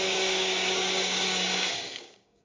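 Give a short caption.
Small countertop blender running at full speed, grinding spinach, garlic and green chillies into a smooth paste.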